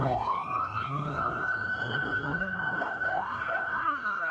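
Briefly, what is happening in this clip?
Several police car sirens sounding together as police vehicles drive past.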